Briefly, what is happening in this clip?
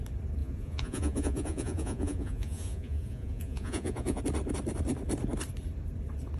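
A metal coin scraping the scratch-off coating from a lottery ticket, in bouts of rapid back-and-forth strokes with short pauses between, as each number is uncovered.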